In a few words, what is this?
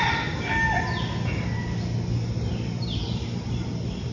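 rooster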